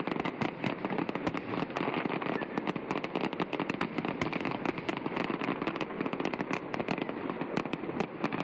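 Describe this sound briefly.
Fireworks display.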